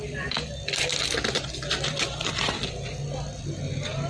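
Small sharp clicks and taps from fingers handling a pair of earrings: one click about half a second in, then a quick cluster of clicks over the next two seconds, with a steady low hum throughout.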